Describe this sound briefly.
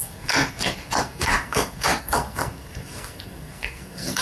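Pink slime being pressed and folded between the fingers.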